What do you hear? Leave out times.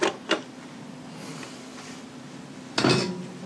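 Scattered clicks and knocks of a circuit board, jack and tools being handled against a steel amplifier chassis, with a handful of sharper knocks spread through.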